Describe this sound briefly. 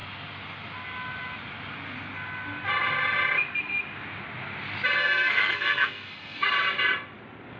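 Passenger coaches rolling slowly past on the rails with a steady rumble.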